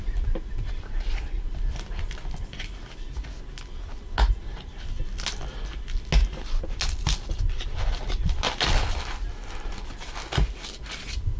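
Hands working trading cards out of a foam-lined box: rustling and scraping of card and paper, with three sharp clicks or taps.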